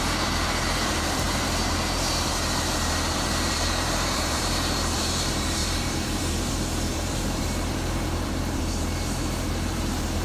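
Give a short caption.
Boeing 757-200's twin jet engines at high thrust on the runway.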